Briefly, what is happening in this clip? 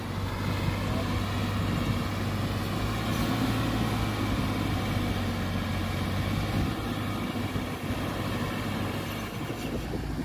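Land Rover Discovery 4's engine running under load and revving up and down several times as it tries to drive its sand-buried wheels out of soft dune sand.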